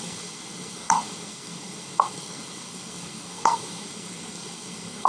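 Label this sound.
computer mouse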